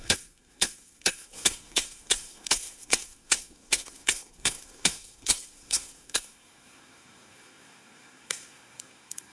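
A wooden thatcher's leggett beating the butt ends of water reed on a thatched roof, dressing the bundles up into place: about fifteen sharp knocks, some two and a half a second, that stop about six seconds in. A few faint clicks follow near the end.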